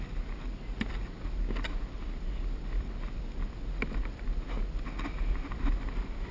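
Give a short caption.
Small knocks and water lapping against the hull of a sit-on-top kayak as it drifts, over a low steady rumble.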